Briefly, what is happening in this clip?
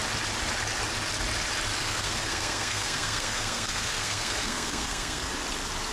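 Largemouth nannygai fillets frying in hot oil in a frying pan.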